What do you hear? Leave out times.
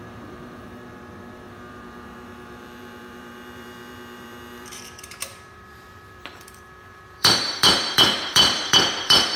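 Small 3 kW MOSFET half-bridge induction heater humming steadily with several fixed tones while a steel bolt heats red-hot in its copper work coil.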